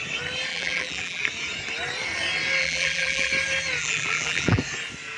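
Small electric motors of a coaxial-rotor RC toy helicopter whining steadily as the rotors spin and it lifts off and flies. A sharp knock near the end.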